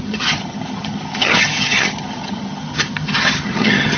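Pages of a glossy CD booklet being turned by hand: a few soft paper swishes and rustles, the loudest about one and a half seconds in.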